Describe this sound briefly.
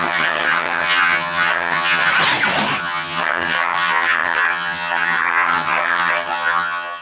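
Many long-haired Chihuahuas barking and yipping over one another at once, a dense chorus of small dogs.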